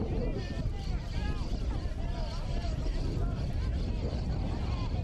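Wind buffeting the camera microphone as a steady low rumble, with distant shouts and calls from rugby players and spectators.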